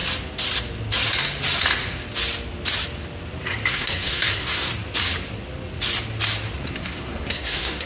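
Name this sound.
spray can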